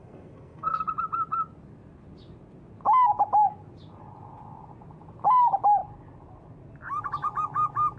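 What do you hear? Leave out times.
Zebra dove (perkutut) calling.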